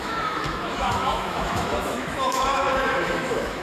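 Echoing sports-hall sound of a youth handball game: a few sharp thuds of a handball bouncing on the hall floor over a murmur of children's and spectators' voices, which grow louder in the second half.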